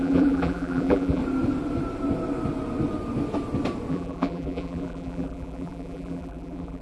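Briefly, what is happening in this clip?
In-car running sound of an Izu Kyuko 8000 series electric train with Hitachi-built traction motors: steady rumble with many sharp rail-joint clicks, over a thin motor whine.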